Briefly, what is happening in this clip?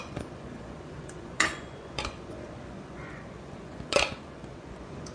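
Steel ladle clinking against a stainless steel bowl and small steel tumblers while thick milk is ladled out: about seven sharp separate knocks with a short ring.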